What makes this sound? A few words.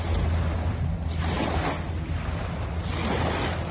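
sea waves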